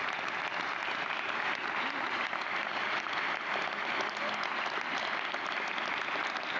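Standing ovation from a large banquet audience: many hands clapping steadily and densely.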